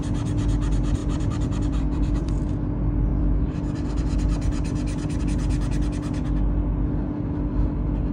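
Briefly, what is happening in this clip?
Acrylic paint marker's tip rubbing back and forth on paper in continuous coloring strokes, over a steady low hum.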